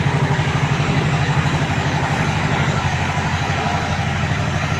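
Engine of a small replica steam-style toy locomotive idling steadily, with a fast, even throb.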